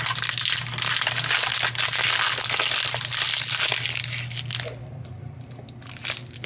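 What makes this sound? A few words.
plastic wrapper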